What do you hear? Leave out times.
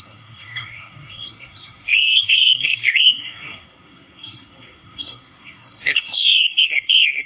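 Male Oriental magpie-robin singing.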